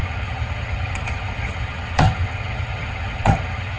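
Two sharp computer clicks, just over a second apart, over a faint steady low hum.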